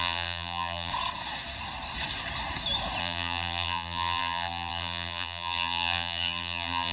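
Lioness pawing and scraping at dry earth to bury the stomach of her kill, with short chirps repeating in the background.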